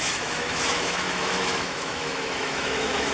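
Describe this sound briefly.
Outboard motor of a motorized river canoe running steadily under way, with the rush of water and air over the moving boat.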